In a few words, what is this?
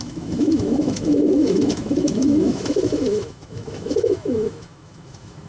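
pigeon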